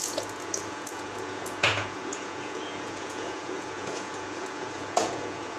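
Ghee sizzling on a hot tawa, a steady hiss, with two sharp knocks about three seconds apart.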